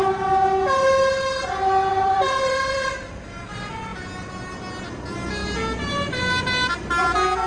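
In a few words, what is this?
tractor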